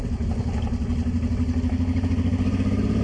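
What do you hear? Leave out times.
Old Honda Transalp V-twin motorcycle running while riding on a cobblestone road, its engine mixed with the rumble of tyres over the cobbles.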